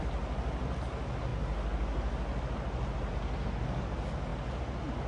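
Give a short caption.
Motorcycle engine running with a low, steady note under a steady rushing noise.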